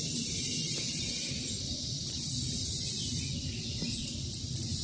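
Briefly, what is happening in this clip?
Insects calling in summer vegetation.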